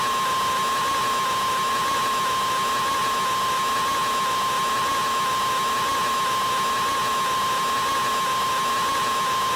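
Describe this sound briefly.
A man's open-mouthed scream stretched into one unbroken 'aaaa' that holds a single steady high note, with a hiss behind it and no change in pitch or loudness.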